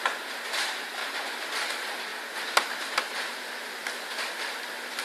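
Steady, even hiss of room noise, with irregular sharp clicks and ticks scattered through it; the loudest click comes a little after two and a half seconds in.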